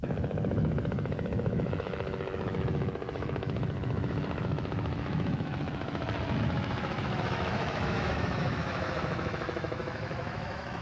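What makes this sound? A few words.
engine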